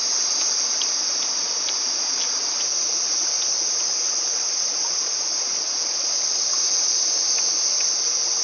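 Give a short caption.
Steady high-pitched drone of insects over the rushing of a forest stream, with a few faint ticks scattered through it.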